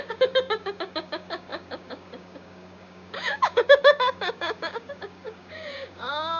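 A woman laughing hard in two bouts of quick, evenly repeated bursts, the second starting about three seconds in and the loudest. Near the end a drawn-out, wavering vocal sound.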